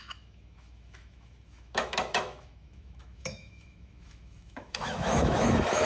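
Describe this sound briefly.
Metal spoon clicking and scraping against a glass bowl as thick almond paste is scraped out into a jug of milk.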